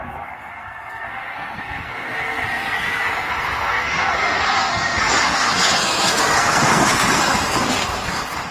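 Twin-engine jet airliner on final approach passing low overhead. The engine noise builds to a peak about five and a half to six and a half seconds in, with a high whine that slides slowly down in pitch, then starts to fade near the end.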